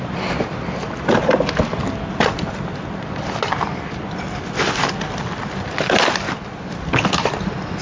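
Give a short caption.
Footsteps picking over rubble and scattered debris: irregular crunches and knocks with no steady rhythm.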